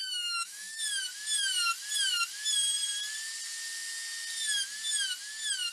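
Handheld mini rotary tool with a diamond burr whining at high pitch as it carves dots into red carob wood. The pitch dips briefly each time the burr bites, about ten times, with a steady unloaded stretch in the middle and a quieter steady whine near the end.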